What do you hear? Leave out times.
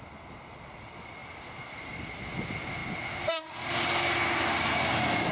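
Class 66 diesel freight locomotive approaching with its engine running.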